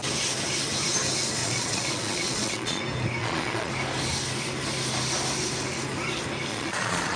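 Metal lathe running, turning a hydraulic cylinder barrel in a steady rest: a steady mechanical hiss over a low hum, with a couple of sharp knocks at the very start.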